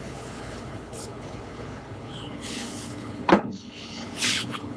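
Hand work at the kitchen sink's drain opening as the old strainer's rim is cleaned off: a steady low hum throughout, one sharp knock about three and a half seconds in, then a brief scrape.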